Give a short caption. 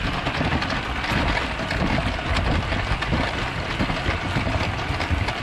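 Mould King brick-built Mallard model locomotive running on plastic track, heard close up from a camera riding on the train: its electric drive and wheels make a steady dense rattle, full of small clicks and knocks.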